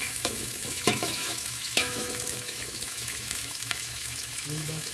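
Chopped onions sizzling in olive oil over low heat in a large metal pot, stirred with a metal slotted spoon that clicks against the pot a few times.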